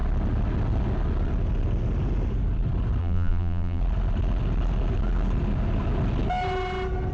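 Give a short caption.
Narrow-gauge train led by a ZDM3 diesel locomotive on the move: a loud, heavy low rumble throughout.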